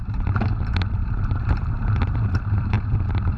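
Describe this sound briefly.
Mountain bike rolling fast over a gravel track, heard through an action camera's microphone: a steady low rumble of wind and tyre noise, with frequent sharp clicks and rattles from gravel and the bike.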